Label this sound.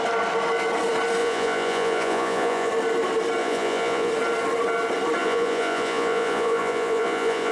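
level crossing bell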